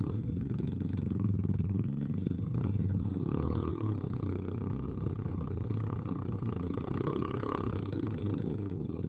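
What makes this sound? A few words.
motorcycle engine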